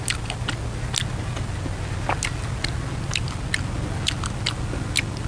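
A person chewing a mouthful of fish salad with crisp raw vegetables: irregular sharp crunches, roughly one every half second, over a low steady hum.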